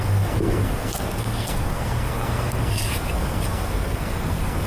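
A few short scratchy handling noises, clustered in the first three seconds, as the camera is moved and set down, over a steady low hum.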